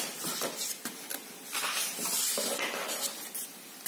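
Pages of a hardcover picture book being turned and pressed flat by hand: soft paper rustles broken by a few short, light clicks.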